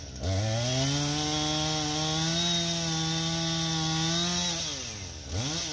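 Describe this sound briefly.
Gas chainsaw cutting through a fallen tree trunk, running at high speed in the cut. Its engine pitch drops and climbs again several times as the throttle eases off and opens back up.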